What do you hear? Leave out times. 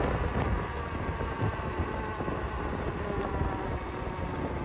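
Talaria electric dirt bike's motor whining under way, with wind on the microphone and tyre rumble. The whine holds a steady pitch.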